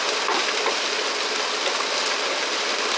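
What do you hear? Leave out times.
Steady rushing noise of a pole-and-line fishing boat under way, water spraying along its hull, with scattered sharp knocks and slaps as fish are swung aboard onto the deck.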